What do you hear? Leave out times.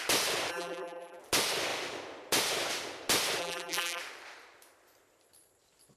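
Rifle shots, about fifteen at uneven intervals, sometimes two in quick succession.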